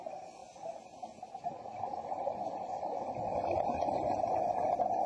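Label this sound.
scuba bubbles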